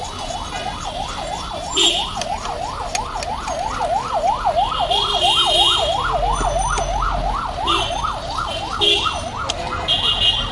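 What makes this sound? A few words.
siren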